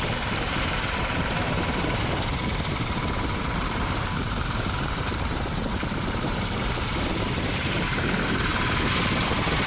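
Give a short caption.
Loud, steady wind buffeting and road noise from a vehicle driving at speed, with a deep rumble.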